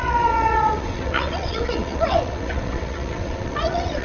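Young dog whining: one long high whine falling in pitch through the first second, followed by a few short squeaky whimpers.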